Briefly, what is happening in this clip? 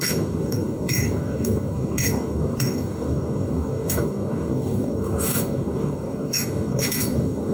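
Metal fork clinking and scraping against a ceramic plate in short, irregular clicks, over a steady low background hum.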